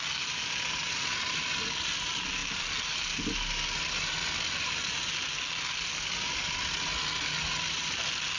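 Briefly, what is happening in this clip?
Battery-powered toy helicopter's 1.5-volt motor spinning its main rotor fast.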